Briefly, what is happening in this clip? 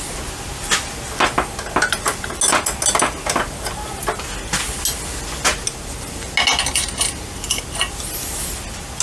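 Metal hand tools clinking on metal: locking pliers and a small combination wrench knocking and scraping against a bolt and its silver-soldered nut in a sterndrive upper gearcase. The sound comes as scattered clinks and knocks.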